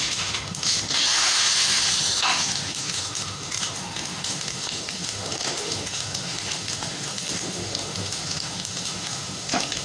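Mustard seeds, urad dal and chana dal sizzling in hot sesame oil with red chillies in a steel kadai: the tempering (tadka) for lemon idiyappam. A louder burst of sizzling comes about half a second in, then the frying settles to a steady crackle with many small pops.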